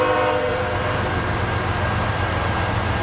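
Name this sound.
locomotive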